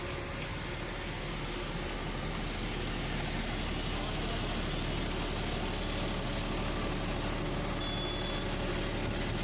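Steady engine-like rumble with a low hum, growing slightly louder over the first few seconds.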